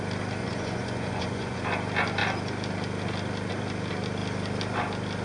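A badly worn electric concrete mixer running: a steady motor hum with rapid, even ticking from its belt and pulley drive. A few louder scraping clanks come about two seconds in and again near the end.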